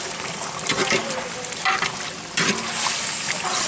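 Chicken pieces sizzling in hot onion-tomato masala in a large aluminium cooking pot, while a long metal ladle stirs them and scrapes and knocks against the pot several times.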